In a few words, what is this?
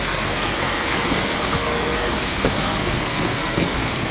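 rain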